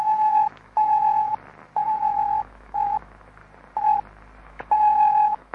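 A single steady radio tone, keyed on and off in seven beeps about a second apart, mostly long with two short ones in the middle, over a faint low hum.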